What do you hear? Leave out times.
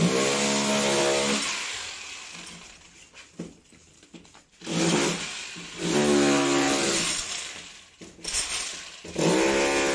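Electric SDS rotary hammer with a pointed chisel bit breaking up brick and mortar.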